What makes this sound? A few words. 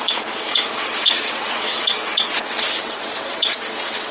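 Geiger counter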